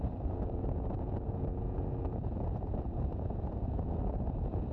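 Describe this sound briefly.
BMW R1200GS Adventure's boxer-twin engine running through an SC Project GP aftermarket exhaust at steady expressway cruising speed. Its exhaust note holds a near-constant pitch and fades in and out under heavy wind rush on the microphone.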